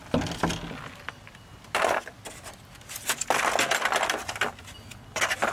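A Honda Ridgeline's plastic front grille being handled and laid down on cardboard. There is a string of separate knocks and clatters, with a longer scraping rustle in the middle.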